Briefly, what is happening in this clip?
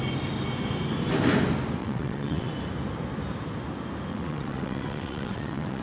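Steady rumble of traffic crossing the concrete bridge overhead.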